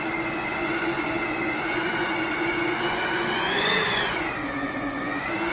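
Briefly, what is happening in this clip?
Hurricane wind whistling and howling through the gaps around a closed door.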